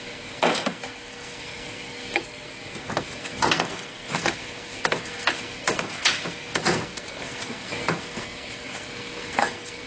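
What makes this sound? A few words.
engine parts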